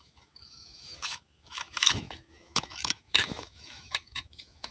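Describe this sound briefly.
Pistol magazines being handled: a string of irregular sharp metal clicks and short scrapes.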